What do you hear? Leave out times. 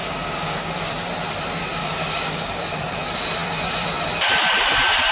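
F-35B Lightning II jet in a vertical landing.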